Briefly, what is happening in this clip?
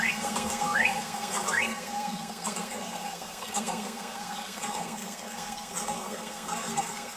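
A thin jet of water spraying and splashing onto a toy tractor, over a steady hum.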